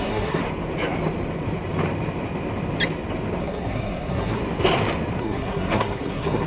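Work truck's engine and road rumble heard from inside the cab as it slows to a stop on an icy, slushy road. Light clicks and short squeaks come roughly once a second over the steady rumble.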